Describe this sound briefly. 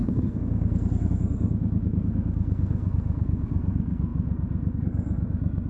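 Triumph Scrambler 1200 XC's 1200 cc parallel-twin engine running at low revs while the bike creeps through slow traffic.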